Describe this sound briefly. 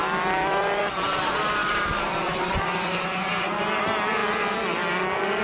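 Two-stroke racing kart engines at race pace, several overlapping, their pitch rising and falling as the karts accelerate and slow through the corners.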